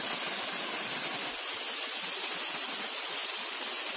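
A waterfall pouring over rocks, heard up close: a loud, steady rush of falling water.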